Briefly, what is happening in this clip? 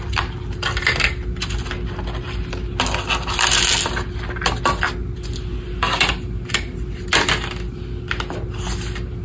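Rustling, crinkling and tearing of packaging with scattered small clicks and taps, over a faint steady hum.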